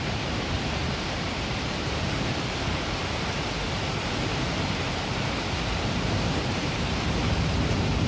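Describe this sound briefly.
Heavy rain pouring steadily over the city, a dense continuous hiss.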